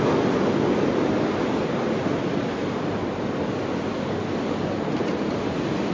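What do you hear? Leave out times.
Rushing, churning water of a ship's wake foaming along the hull in rough sea.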